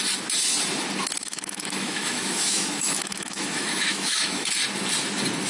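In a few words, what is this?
laser welder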